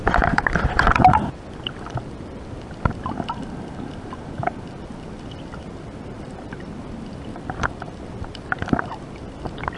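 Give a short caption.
Underwater sounds: scattered clicks and knocks with short bursts of bubbling.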